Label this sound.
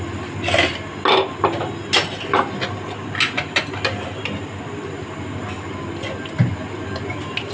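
spoon and pot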